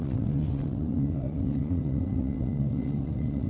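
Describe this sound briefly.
Steady low hum in a locomotive's driver's cab as the train rolls slowly.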